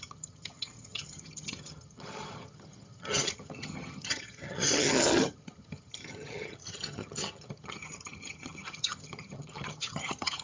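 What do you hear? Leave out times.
Close-up eating sounds of a man chewing cabbage kimchi and instant ramen noodles: a steady run of wet crunching and mouth clicks.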